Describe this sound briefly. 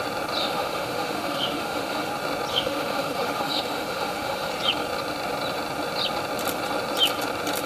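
A steady hum.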